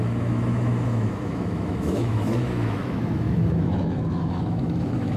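Engines of lowered old Japanese cars running at low revs as they drive slowly past, a steady low exhaust note.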